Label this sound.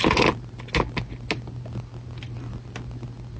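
hand tools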